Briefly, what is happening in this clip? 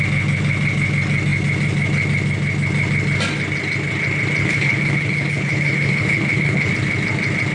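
Toyota 1C four-cylinder diesel engine, bare on a stand with its intake ports open, idling steadily with a rapid diesel clatter and a steady high whine over it. The mechanic says it runs fine now that its injection pump problem has been fixed.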